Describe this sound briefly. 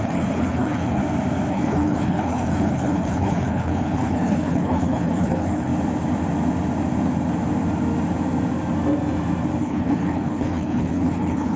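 SANY SAG200-5 motor grader's diesel engine running steadily with a low hum as its blade cuts earth.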